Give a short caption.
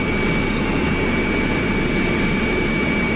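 Aircraft cabin noise in flight: a steady engine drone and rush of air, unchanging throughout, with a few thin steady whines above it.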